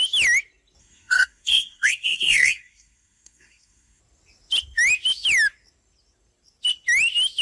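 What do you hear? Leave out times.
A man whistling bird-call imitations through his cupped hands.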